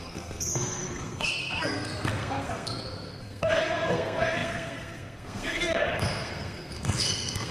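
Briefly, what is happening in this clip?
Live indoor basketball game: a ball dribbling on a hardwood gym floor, many short high sneaker squeaks, and players' indistinct calls, all echoing in a large gym hall.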